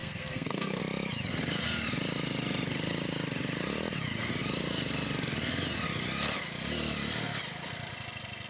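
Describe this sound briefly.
Hero Honda Splendor motorcycles' small single-cylinder engines running at a low steady pace.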